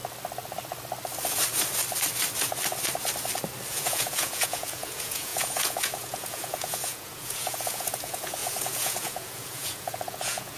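A white paper bag crinkling and crackling in quick rustles as a cat wriggles against it and kicks at it, busiest from about one and a half seconds in until about six and a half seconds in, with more rustles later. Under it a fast pulsing hum comes and goes in spells of about a second.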